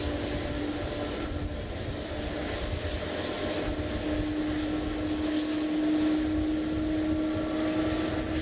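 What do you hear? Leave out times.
Jet airliner engines running: a steady rushing noise with a low hum that slowly rises in pitch.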